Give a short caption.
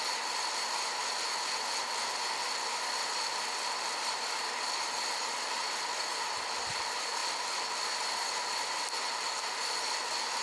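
Hot-air popcorn popper roasting coffee beans: its fan and heater run with a steady whir and a constant high whine.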